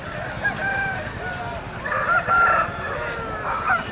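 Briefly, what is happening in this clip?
Roosters crowing, several drawn-out calls overlapping.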